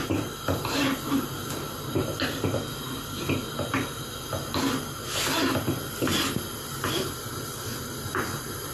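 A knife cutting sausage slices into cubes on a wooden cutting board: faint, irregular taps of the blade against the board, about one or two a second.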